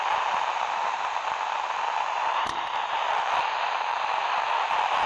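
Radio receiver hissing with open static and no signal, a steady rushing noise, with a single sharp click a little under three seconds in.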